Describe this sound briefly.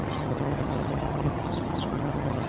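Distant Norfolk Southern diesel locomotives approaching, a faint low rumble that slowly grows louder, with small birds chirping.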